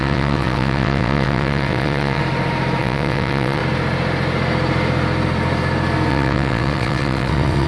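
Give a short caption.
Farm tractor engine running steadily as the tractor is driven.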